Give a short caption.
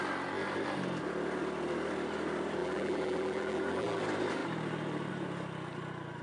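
Honda Pop 110i motorcycle's small single-cylinder four-stroke engine pulling along a dirt track, its pitch rising and falling again and again as the throttle opens and closes.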